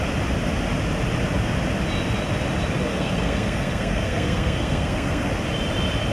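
Floodwater pouring over a drop from an opening in a brick wall and churning below: a steady rushing noise.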